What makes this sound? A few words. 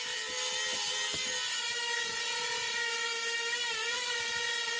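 drone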